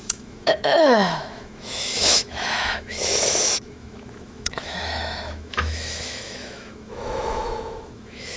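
A woman hissing and huffing sharp breaths in and out through her open mouth, the reaction to the burning heat of Buldak fire-chicken spicy noodles. About a second in, a short vocal cry falling in pitch is the loudest sound.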